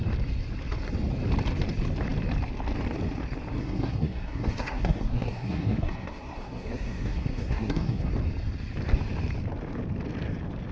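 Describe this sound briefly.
Wind buffeting the microphone and Maxxis tyres rolling fast over a dirt singletrack on a Yeti SB5 full-suspension mountain bike descending at speed, with frequent small knocks and rattles as the bike rides over bumps.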